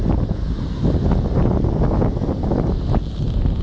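Loud wind rumble buffeting the phone's microphone, over the rush of a fast mountain river running over rocks.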